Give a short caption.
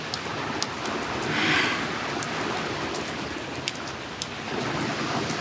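Steady rain falling, with a few sharp drip-like taps scattered through it.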